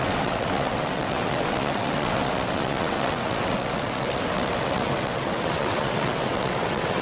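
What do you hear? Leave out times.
Fast mountain river rushing through whitewater rapids over boulders: a loud, steady rush of water.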